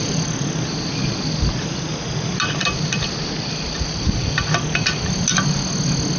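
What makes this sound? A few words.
wrench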